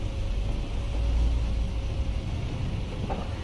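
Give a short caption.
Steady hiss of light rain on a wet street over a low rumble.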